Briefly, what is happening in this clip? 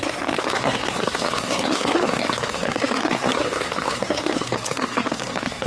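Steady rain.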